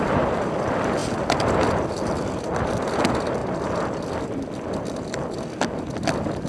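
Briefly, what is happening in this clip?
Iron Horse Azure Sport mountain bike riding a bumpy dirt singletrack, recorded on a helmet-mounted iPod nano: steady wind and riding noise on the microphone, with frequent rattles and knocks from the bumps.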